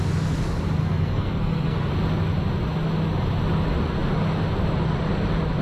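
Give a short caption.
Steady drone of a boat's engine under way, with the rush of water in its wake.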